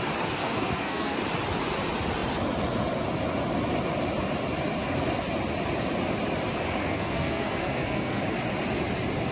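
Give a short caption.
Fast, muddy flash-flood torrent rushing and churning across a washed-out road: a steady, loud rush of water.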